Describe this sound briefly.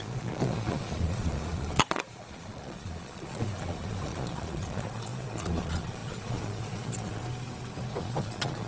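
A fishing boat's engine running with a steady low hum under wind and water noise.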